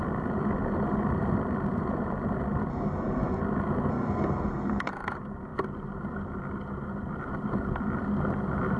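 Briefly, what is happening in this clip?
Steady wind rumble and tyre noise picked up by a bike-mounted camera on a moving road bike.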